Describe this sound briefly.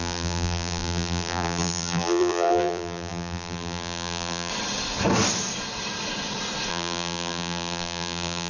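Steam locomotive venting steam.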